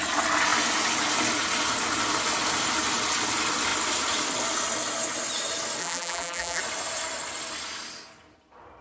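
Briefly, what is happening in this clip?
New Reg. 1.28-gallon Kohler Kingston wall-hung toilet flushing through its flushometer valve.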